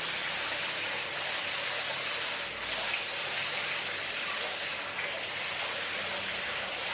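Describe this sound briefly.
Gravity-feed air spray gun spraying paint.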